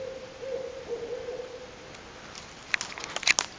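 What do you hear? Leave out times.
Barred owl hooting.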